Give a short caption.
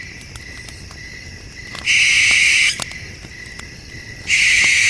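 Owl calls at night.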